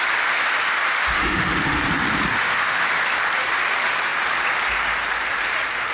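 Audience applauding steadily, then slowly dying away in the second half.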